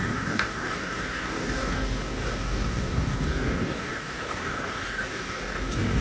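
Steady hissing rush of water and wind aboard a longline fishing boat, over the low drone of its engine, with one sharp click about half a second in.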